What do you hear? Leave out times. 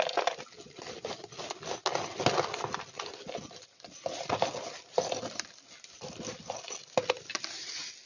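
Plastic bag of ice cubes being handled.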